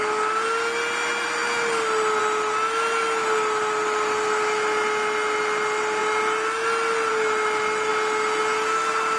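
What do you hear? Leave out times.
Shop-vac motor running with suction through its hose, a steady whine that wavers slightly in pitch now and then.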